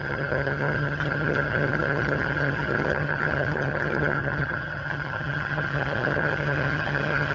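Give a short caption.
Jeep Wrangler JKU Rubicon driving over desert sand, heard from beneath the vehicle by its front suspension: a steady rushing noise of tyres, wind and drivetrain.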